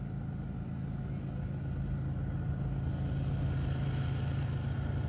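Diesel locomotives at the head of an approaching freight train running, a steady low engine drone that grows gradually louder.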